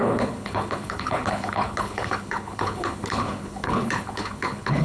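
A metal spoon stirring custard powder into milk in a drinking glass, clinking against the glass in quick, irregular clicks several times a second.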